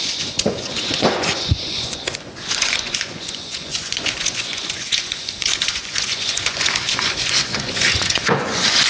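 Brown kraft paper crinkling and rustling as a paper-wrapped rail is handled and blue painter's tape is wound around it, with irregular small crackles and a brief louder rustle near the end.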